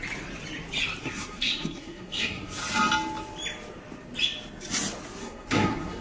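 Birds chirping now and then, with a metal spade digging into loose soil and a louder scraping thud from the spade near the end.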